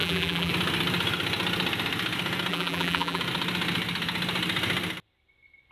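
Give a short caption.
A loud, steady mechanical running noise, like an engine or motor at a constant speed, with a fast even pulsing.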